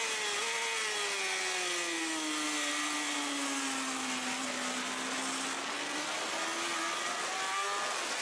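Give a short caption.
BMW S1000RR's inline-four engine at track speed, heard from a camera on the bike, its pitch climbing and dropping repeatedly as the rider works the throttle and gears through the corners. A steady rush of wind noise runs under it.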